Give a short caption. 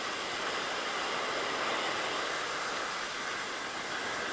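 Ocean surf breaking and washing up a sandy beach.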